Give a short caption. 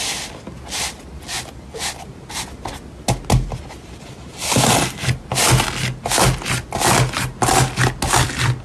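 Hands kneading and pressing clear, watery slime in a glass bowl, making wet squishing and squelching sounds in quick, irregular bursts.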